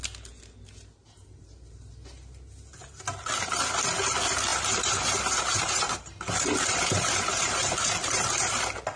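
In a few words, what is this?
whisk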